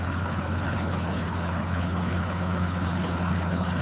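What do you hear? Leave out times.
Farm tractor's diesel engine running steadily while it pulls a self-loading forage wagon over cut grass.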